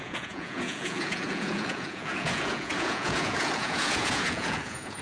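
Runaway bulk cement tanker truck crashing and skidding along the roadside: a loud, noisy rumble with scattered knocks, building to its loudest about two and a half seconds in and easing near the end. The truck has lost its brakes.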